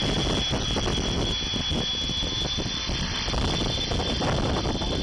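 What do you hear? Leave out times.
Align T-Rex 700E electric RC helicopter spooling up and lifting off.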